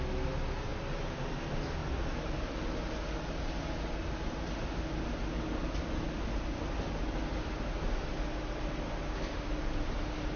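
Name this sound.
bus engine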